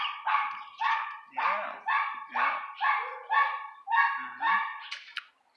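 An animal calling over and over, about two short calls a second, each starting sharply and fading, stopping near the end.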